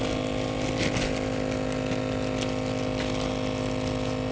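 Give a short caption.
FoodSaver vacuum sealer's pump running steadily, drawing the air out of a plastic UMAi dry-aging bag around a ribeye loin. A few light clicks sound over the hum.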